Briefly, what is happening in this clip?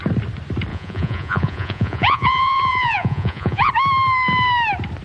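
Horse hooves clattering, with high neighing calls.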